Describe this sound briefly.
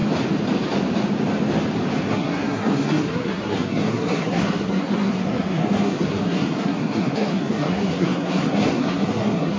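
R32 subway train running at steady speed, heard from inside the car: continuous wheel-on-rail running noise with scattered clatter over the rail joints.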